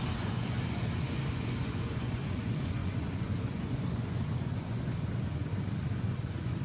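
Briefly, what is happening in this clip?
Steady road traffic noise with a low rumble.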